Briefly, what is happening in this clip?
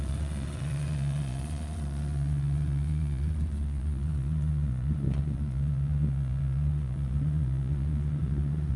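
2008 Doosan DX55 midi excavator's diesel engine running steadily while the machine slews and works its arm, with a few brief knocks along the way.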